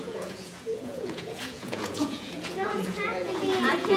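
Indistinct talk from children and adults gathered together, with a child's higher voice coming in near the end.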